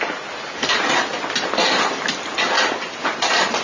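Irregular clicks, knocks and scrapes of hand work on a building site with a dirt floor, about a dozen in four seconds, the loudest nearly two seconds in.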